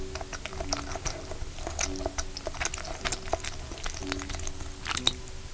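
Close-miked chewing of a dense, fudgy brownie muffin: many small wet clicks and smacks of the mouth working the sticky cake.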